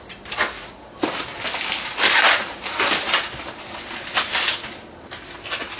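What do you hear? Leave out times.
Kitchen tap running into a sink while a raw chicken carcass is rinsed under the stream, the flow shifting a few times.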